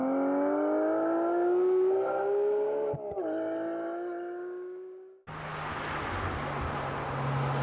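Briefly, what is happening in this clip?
Porsche 911 GT3's four-litre naturally aspirated flat-six accelerating hard.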